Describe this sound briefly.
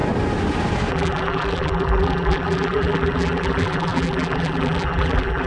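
Yamaha R6's inline-four engine through an Akrapovič full-system exhaust, running hard and steady as the bike rides at speed.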